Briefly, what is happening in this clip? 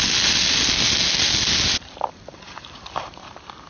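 Food skewers sizzling on a wire grill grate over a wood campfire, a steady hiss with fine crackling.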